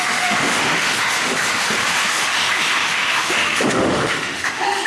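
Arena audience clapping, a dense, steady patter of many hands.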